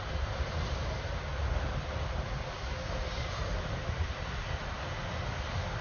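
Twin-engine business jet's turbofan engines running at taxi power: a steady rush with a low rumble and a faint, steady whine.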